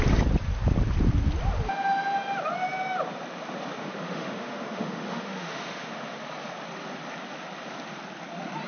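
Wind buffeting the microphone with a heavy low rumble, cut off abruptly about one and a half seconds in. A steady outdoor hiss follows, with a short two-note whistle-like tone just after the cut.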